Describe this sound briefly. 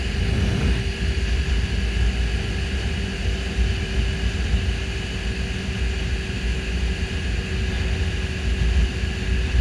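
Suzuki GSX-R750 inline-four sportbike engine running at road speed under heavy wind rumble on the microphone.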